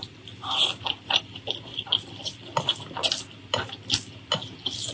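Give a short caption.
Wet eating sounds: fingers squishing and mixing rice with curry, with many short, sharp, sticky clicks and smacks.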